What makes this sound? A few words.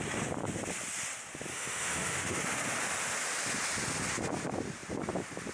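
ocean waves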